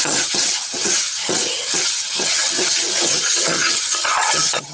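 Steel spatula stirring and scraping a thick masala paste around a steel kadai, with the oil sizzling as the masala fries. The sounds stop abruptly near the end.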